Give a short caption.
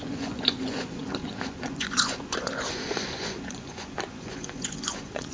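Close-miked crunching and chewing of a crisp raw red apple.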